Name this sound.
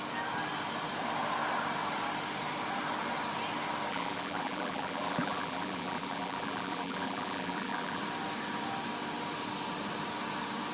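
background noise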